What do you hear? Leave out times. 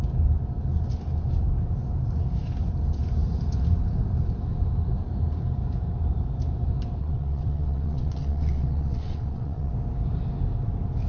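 Steady low rumble heard from inside a car's cabin as it rolls into an automatic tunnel car wash.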